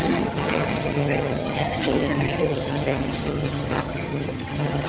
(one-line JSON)
{"title": "Virginia St, Berkeley, CA, USA - Crate and Barrel", "date": "2015-08-15 05:23:00", "latitude": "37.87", "longitude": "-122.30", "altitude": "4", "timezone": "America/Los_Angeles"}